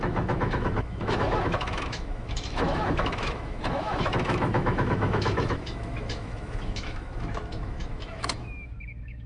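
Tractor engine running with a rough, clattering chug. It gets quieter about five and a half seconds in and falls away near the end.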